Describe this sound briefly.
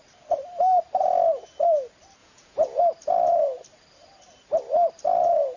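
Spotted dove cooing.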